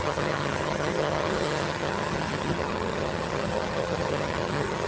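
1960s Emerson Electric 20-inch reversible box fan running steadily on high speed: a constant motor hum under the rush of air from the blades, with a few low thumps about halfway through.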